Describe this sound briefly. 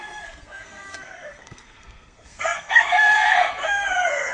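Gamecocks crowing one after another from the pens, mostly at a distance.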